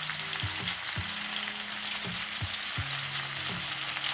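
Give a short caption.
Flour-dredged beef shanks searing in almost-smoking vegetable oil in a stainless steel sauté pan: a steady sizzle.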